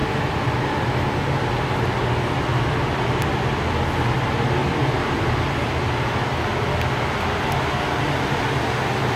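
Paint spray booth's ventilation and extraction fans running: a steady low hum with the rush of moving air.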